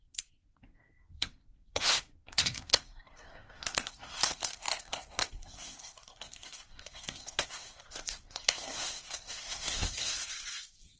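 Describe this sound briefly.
Foil-wrapped trading card packs and a cardboard card box handled on a table: scattered crinkles and taps.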